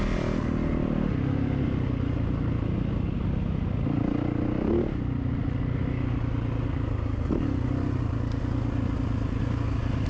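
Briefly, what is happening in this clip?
450cc four-stroke single-cylinder dirt bike engine running continuously while being ridden.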